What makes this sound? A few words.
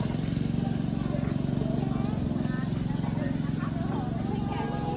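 crowd chatter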